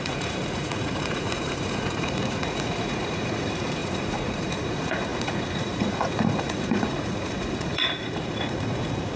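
Pancake batter sizzling faintly on a hot griddle, while a stainless measuring cup clinks against the glass mixing bowl: a sharp clink about five seconds in and a louder, briefly ringing one about eight seconds in, with softer scraping knocks between them as batter is scooped.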